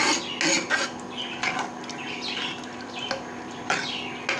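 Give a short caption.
A steel ladle stirring a thick cowpea gravy in a metal pressure cooker, clinking and scraping irregularly against the pot's sides and bottom.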